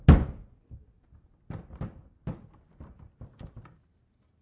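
A sharp, loud thud, followed by a scattered run of lighter knocks and thumps. A faint high-pitched whine comes in near the end.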